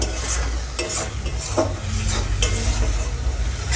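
A spatula stirring and scraping thick tomato-and-spice masala around a kadai, with short irregular scrapes against the pan and a faint sizzle from the frying masala. The stirring keeps the masala from sticking to the bottom of the kadai.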